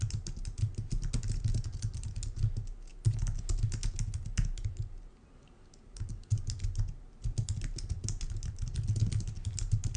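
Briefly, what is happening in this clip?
Typing on a computer keyboard.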